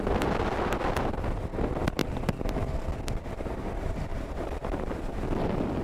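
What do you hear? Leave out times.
Motorcycle riding at highway speed: steady wind rush buffeting the microphone over the engine's running, with a few light clicks.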